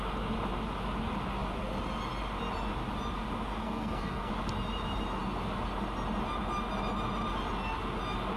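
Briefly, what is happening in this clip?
Steady road and tyre noise of a car cruising at highway speed, heard from inside the cabin as an even low rumble.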